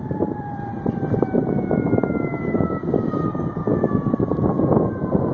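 Distant emergency-vehicle siren with its pitch sliding slowly downward as it winds down, over wind buffeting the microphone.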